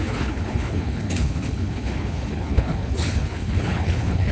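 Norfolk Southern double-stack intermodal freight train rolling past: a steady low rumble of the cars on the rails, with a few sharp clicks, twice in quick succession about a second in and once again near the middle.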